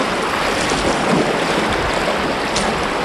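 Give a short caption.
Steady rush of river rapids.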